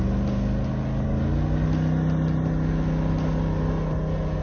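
Chevy K5 Blazer's engine revving as the truck pushes through snow. The pitch rises over the first couple of seconds, then holds steady under load.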